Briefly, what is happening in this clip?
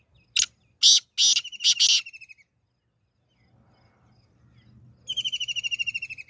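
Black francolin (kala teetar) calling repeatedly.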